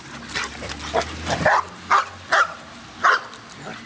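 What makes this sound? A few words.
dog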